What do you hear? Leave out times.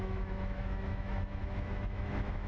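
2000 Toyota MR2 Spyder's stock 1ZZ 1.8-litre four-cylinder engine heard from inside the cabin under hard acceleration on track.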